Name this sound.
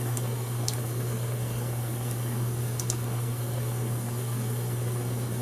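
water hammer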